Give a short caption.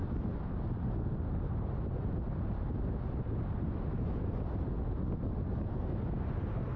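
Steady road and wind noise of a car being driven, a constant low rumble with three brief swells of hiss.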